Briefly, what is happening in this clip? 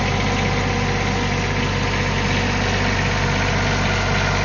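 Wacker Neuson light-tower generator running steadily, engine and alternator at an even pitch that does not change.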